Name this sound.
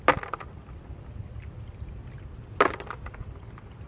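knock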